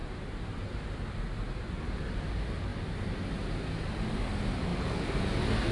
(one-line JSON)
{"title": "Rui’an St., Da’an Dist., Taipei City - walking in the Street", "date": "2015-07-30 16:57:00", "description": "Walking through the small alley, Then went into the MRT station, Traffic Sound", "latitude": "25.03", "longitude": "121.54", "altitude": "23", "timezone": "Asia/Taipei"}